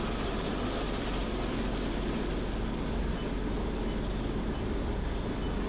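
Daifuku drive-through car wash gantry running, its rotating brushes and water spray washing a car, heard as a steady rumble and hiss from inside a waiting car. A short, sharp squeak sounds near the end.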